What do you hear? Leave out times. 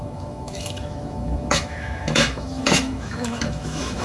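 Eating utensils clinking and scraping against a plate in scattered light clicks.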